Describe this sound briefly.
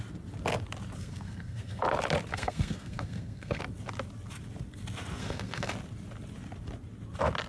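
Hands crumbling dry lumps of dirt, with loose soil sifting down between irregular crunches.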